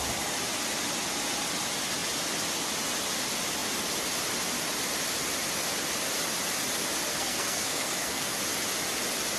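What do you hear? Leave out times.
Floodwater rushing in a fast torrent, a steady dense noise of churning water.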